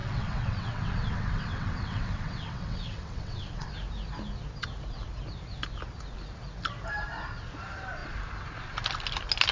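Chickens peeping and clucking in the background, with quick repeated high chirps. Near the end comes a loud clatter of cooked snail shells knocking together as hands rummage through the pile.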